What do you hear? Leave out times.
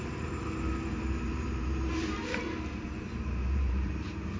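Road traffic: a steady low rumble of passing vehicles.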